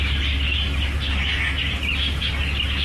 National Museum of Prehistory, Taitung City - Birdsong
Birdsong, Traffic Sound, Very hot weather
Zoom H2n MS+ XY